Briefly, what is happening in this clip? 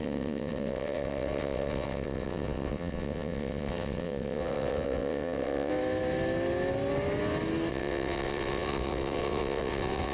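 Superbike engine at speed on a racetrack, heard onboard.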